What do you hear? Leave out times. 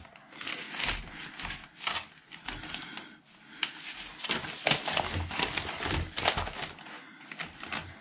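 Plastic parts bags crinkling and paper instruction sheets rustling as a plastic model kit is unpacked by hand, in irregular bursts with short pauses.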